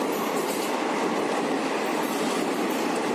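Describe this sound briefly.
Blue passenger coaches of an Indian Railways express train passing at speed close by: a loud, steady rumble and rush of steel wheels on the rails, with scattered sharp clicks from the wheels.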